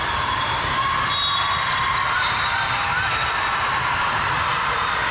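Steady din of a large sports hall during volleyball play: balls being struck and bouncing on the courts, mixed with a background of voices.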